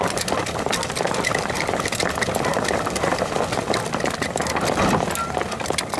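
Footsteps of a group of people running, a dense, irregular patter of many quick steps.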